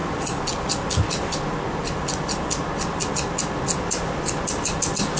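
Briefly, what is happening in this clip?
Grooming shears snipping quickly and faintly in irregular runs of crisp cuts, trimming the fine fur on a Pomeranian puppy's face.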